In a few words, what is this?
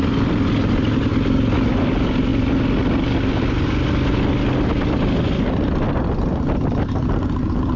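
motorcycle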